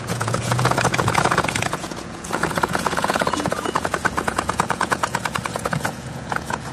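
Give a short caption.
Hand tools knocking and scraping on metal in an engine bay.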